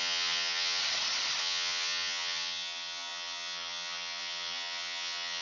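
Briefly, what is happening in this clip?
HO scale model freight train rolling along track laid on carpet.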